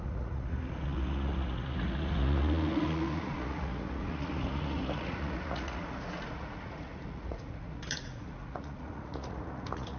Berlin: Vermessungspunkt Friedelstraße / Maybachufer - Klangvermessung Kreuzkölln ::: 17.04.2013 ::: 02:17